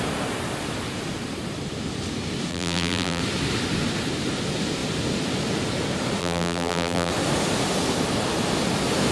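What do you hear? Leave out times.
Rough sea surf breaking on a sandy beach and around a rock stack: a continuous wash that swells and eases as sets of waves come in, with wind buffeting the microphone.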